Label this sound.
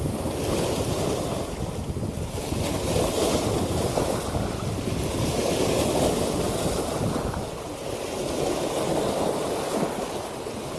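sea waves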